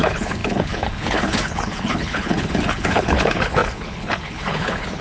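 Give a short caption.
Low rumble and wind noise of an inflatable raft riding on its trailer.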